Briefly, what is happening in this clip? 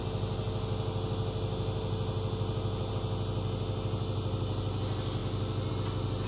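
Boat's engine running steadily, a low hum with a fast, even throb.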